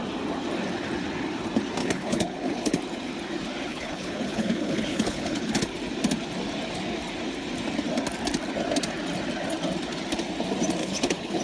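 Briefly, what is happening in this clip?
3½-inch gauge live steam model of the Penrhyn Quarry Railway locomotive 'Charles' running on the track: a steady mechanical running noise with many short clicks scattered through it.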